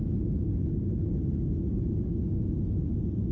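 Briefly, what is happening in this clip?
Steady low cabin rumble of a Boeing 737-800 in motion: the CFM56 engines and airflow heard from inside the passenger cabin, holding even throughout.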